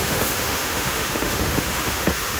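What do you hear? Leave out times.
Wind buffeting the microphone.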